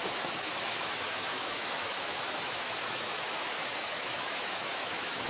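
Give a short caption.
Water of the Sorgue rushing steadily over a small weir, a continuous hiss-like rush.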